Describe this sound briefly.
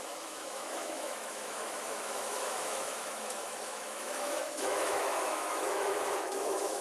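Handheld shower spray jetting water through a tumble dryer's condenser unit in a shower tray, flushing out trapped lint and hair.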